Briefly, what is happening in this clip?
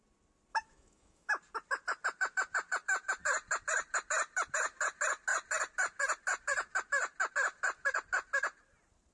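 Female chukar partridge calling.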